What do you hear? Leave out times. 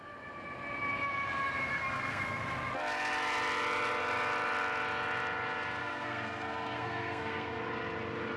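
BNSF freight train passing close, its lead locomotive's multi-note horn sounding long.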